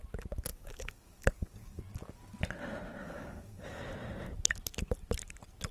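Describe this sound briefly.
Pages of a large glossy magazine rustling and crinkling as they are handled close to the microphone. Many small crackles and clicks throughout.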